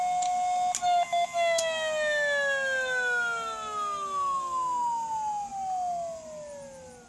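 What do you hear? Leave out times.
Electromagnetic hum of an IBM Deskstar ('DeathStar') 7200 RPM hard drive's spindle motor and head voice coil, picked up by a telephone-listener induction coil.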